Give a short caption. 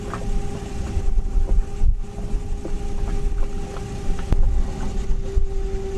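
A motor running steadily, a droning hum that shifts slightly in pitch a few times, over a low rumble with scattered light knocks.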